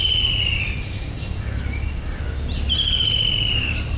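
A bird calling twice, about three seconds apart, each call a slightly falling trilled whistle lasting about a second, over a faint steady low hum of outdoor background.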